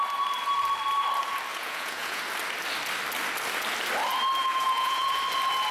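Audience clapping and cheering at the end of a pole sport routine, with long high-pitched whoops held over the clapping: one fading out early, another rising in about four seconds in.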